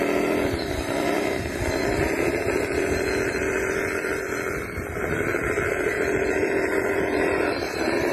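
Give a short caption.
Radio-controlled wheel loader's motor whining steadily.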